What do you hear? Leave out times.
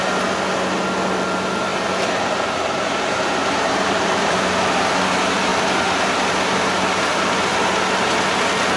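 Rice combine harvester running steadily while reaping standing rice: its engine and cutting header make a loud, continuous mechanical drone over a constant low hum.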